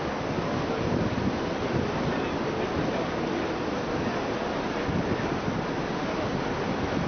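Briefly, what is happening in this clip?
Steady wind buffeting the microphone over a rushing wash of sea water.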